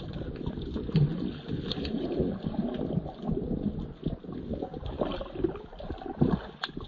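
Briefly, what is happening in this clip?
Water moving and bubbling around a camera recording underwater as swimmers dive past.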